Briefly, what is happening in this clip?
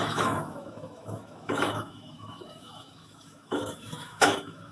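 Wooden and silicone spatulas knocking and scraping against a non-stick pan while tossing stir-fried noodles: irregular clatters and scrapes.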